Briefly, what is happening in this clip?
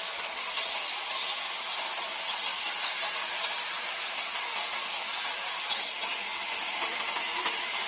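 Large wheel band saw ripping a thick plank lengthwise: a steady, even hiss of the blade cutting through the wood, with no change in level.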